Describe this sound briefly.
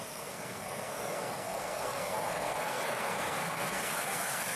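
5-inch gauge live-steam model of a Southern Railway Class L1 4-4-0 running on its track.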